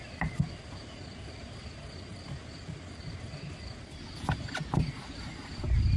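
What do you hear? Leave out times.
Steady high-pitched chirring of crickets, with a few sharp knocks.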